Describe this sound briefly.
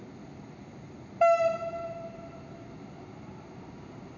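Diesel locomotive pair, an M62 with an SM42 coupled behind, setting off.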